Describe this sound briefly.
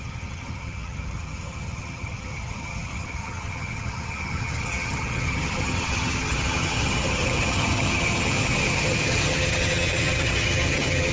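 TEP70BS diesel locomotive's engine working hard as it pulls a train away, a heavy low rumble that grows steadily louder as it approaches.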